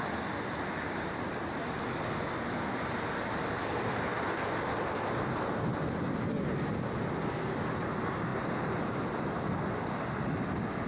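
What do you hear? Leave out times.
Steady noise of a Dash 8 Q300 turboprop airliner's engines and propellers heard from a distance as it taxis and turns on the runway.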